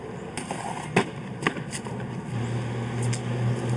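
A few sharp taps of shoes on concrete, then a soap shoe's plastic grind plate sliding along a metal stair handrail, heard as a steady low drone from about halfway through.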